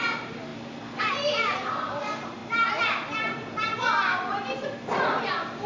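A group of young children calling out and chattering together in overlapping high-pitched voices, in several bursts.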